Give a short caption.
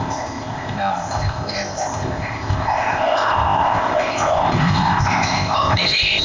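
Basketball game in a gym: sneakers squeaking on the hardwood.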